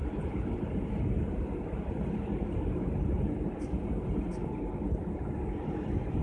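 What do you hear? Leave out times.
Wind buffeting the microphone on the open top deck of a moving cruise ship, a steady low rumble that rises and falls unevenly.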